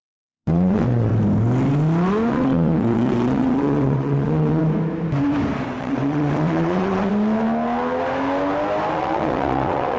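Loud high-performance car engine revving up and down several times, then accelerating hard with one long, steady climb in pitch.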